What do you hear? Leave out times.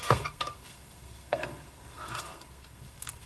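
Slotted spatula scraping and knocking against a wok as fried tomatoes and chilies are scooped out. The clicks and scrapes are scattered.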